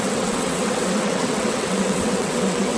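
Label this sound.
honey bees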